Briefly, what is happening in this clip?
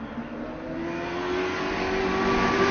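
Hillclimb race car's engine at full throttle.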